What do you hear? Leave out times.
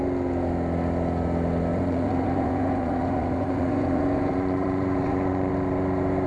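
Lada Niva (VAZ-2121) engine revving under load as the car works through deep mud ruts.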